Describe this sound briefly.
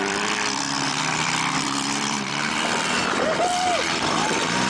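Several four-cylinder demolition derby cars' engines revving up and down hard as they ram and shove one another, with a few sharp knocks of impacts.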